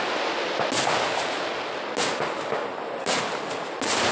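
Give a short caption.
Aerial fireworks shells bursting in quick succession.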